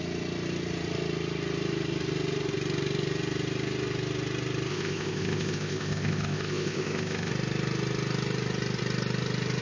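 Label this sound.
lawn mower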